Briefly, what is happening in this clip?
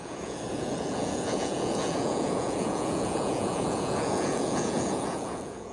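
Handheld gas-cartridge blowtorch flame hissing steadily as it sears the fat on a hanging whole sheep carcass.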